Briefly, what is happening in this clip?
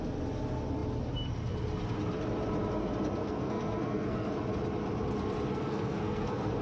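Tractor engine running steadily under load while it drives a McHale baler through the PTO shaft, a continuous low drone.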